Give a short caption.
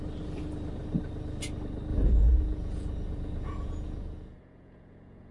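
Car interior noise while driving: steady engine and road rumble.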